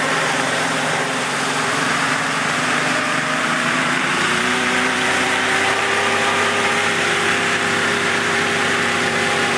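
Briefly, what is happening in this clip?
Hovercraft engine running.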